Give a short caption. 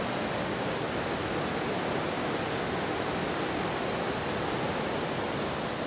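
Cumberland Falls, a large waterfall on the Cumberland River, making a steady, even rushing noise.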